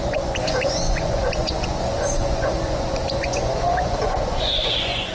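European goldfinch at the nest: faint, short, high chirps scattered irregularly over a low steady hum, with a softer, rougher burst of high calls about four and a half seconds in.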